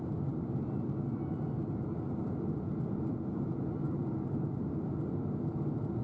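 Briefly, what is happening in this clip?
Steady cabin roar of a Boeing 747-400 on its descent, heard from a seat over the wing: the General Electric CF6 engines running and air rushing past the fuselage, with a steady low hum underneath.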